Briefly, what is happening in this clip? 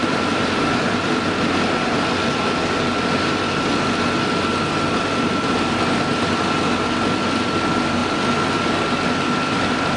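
Steady industrial machinery noise: a continuous drone with a constant high whine running through it.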